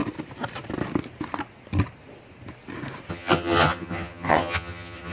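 Cardboard box flaps being opened and handled: scattered rustles, scrapes and crinkles of cardboard, with the loudest sharp crackle about four and a half seconds in.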